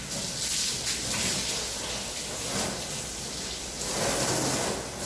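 Water from a garden hose spraying onto a car's body, a steady spatter that grows louder about three and a half seconds in.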